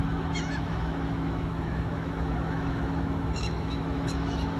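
A steady low motor hum that holds one pitch, over a low rumble. A short high falling chirp comes about half a second in, and a few faint high clicks near the end.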